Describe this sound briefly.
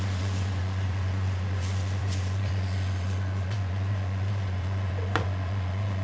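Steady low mechanical hum, like a kitchen fan or refrigeration unit, with a few light clicks and knocks of a knife and utensils on a wooden cutting board.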